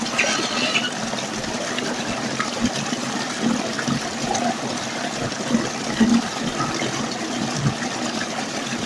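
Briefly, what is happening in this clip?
Small stream splashing down a short cascade over rocks: a steady rush of water.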